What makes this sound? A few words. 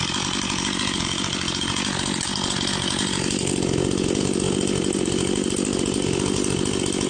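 chainsaw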